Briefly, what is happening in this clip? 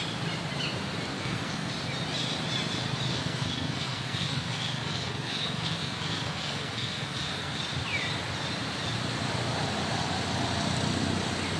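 Outdoor ambience: small birds chirping on and off over a steady low hum.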